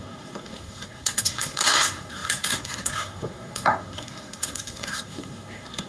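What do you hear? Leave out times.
Crisp square biscuits clicking and tapping against one another as they are picked up and laid in rows in a baking pan.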